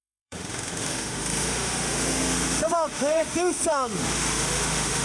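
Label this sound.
small engine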